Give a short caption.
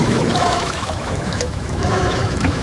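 Water splashing and sloshing around spearfishers swimming at the sea surface.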